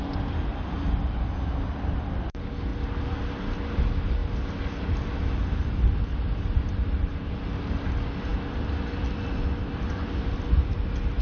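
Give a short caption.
Machinery of a floating grab-dredger crane running with a steady low rumble and a steady hum.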